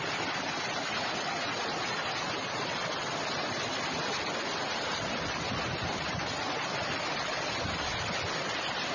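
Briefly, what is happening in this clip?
Shallow river rushing steadily over a stony bed.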